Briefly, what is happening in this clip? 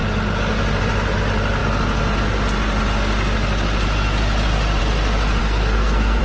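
Diesel engine of a TMT truck loaded with acacia logs running steadily under load as it crawls up a muddy slope.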